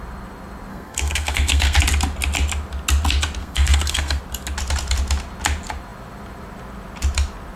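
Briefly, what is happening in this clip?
Typing on a computer keyboard: runs of quick keystrokes broken by short pauses, with a low thud under the key clicks.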